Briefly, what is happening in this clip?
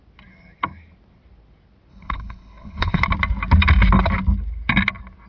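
Handling noise on an Ascend H12 kayak: a sharp click.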